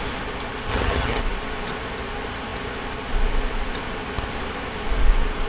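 Computer mouse clicking: about a dozen faint, quick clicks, at times several a second, mostly in the first four seconds, over a faint steady hiss.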